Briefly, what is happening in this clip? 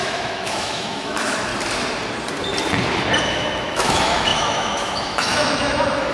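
Badminton being played in a large echoing sports hall: repeated sharp racket strikes on a shuttlecock and short squeaks of shoes on the court mat, over steady background chatter.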